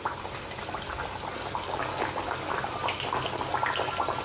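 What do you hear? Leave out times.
Jaggery thepla dough deep-frying in hot oil.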